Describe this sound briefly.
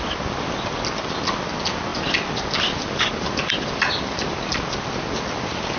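Pot-bellied pig eating from a plastic bowl: scattered small clicking and crunching sounds of chewing and of the snout working in the bowl.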